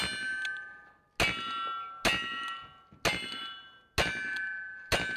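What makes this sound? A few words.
revolver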